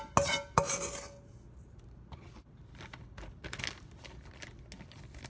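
A measuring cup knocks three times against a stainless steel mixing bowl in the first second, the bowl ringing after each knock. Then a plastic zipper bag crinkles faintly as it is handled and pressed shut.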